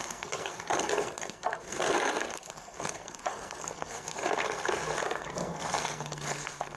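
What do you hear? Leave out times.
Crisp fried chips being poured from a plastic snack packet into a clear plastic jar: a dense crackling rattle of chips tumbling in, with the packet's plastic crinkling.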